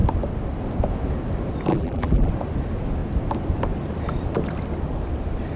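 Water sloshing and splashing around the hull of a Vibe Skipjack 90 sit-on-top kayak as it is paddled through small surf, over a steady low rumble, with scattered sharp drips and splash ticks.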